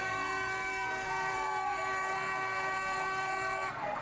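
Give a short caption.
Fire engine siren on an emergency run.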